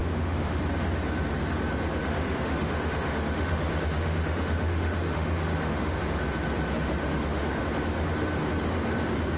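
Ship's engine-room machinery running: a steady low drone with a faint, thin high whine over it.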